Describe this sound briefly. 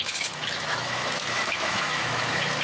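An egg frying in hot oil in a steel wok over a gas burner.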